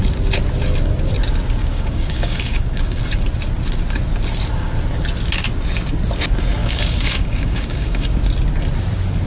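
A man biting into and chewing a pickle pizza slice close to the microphone: irregular wet crunches and clicks from the crisp crust and pickles, with a steady low hum underneath.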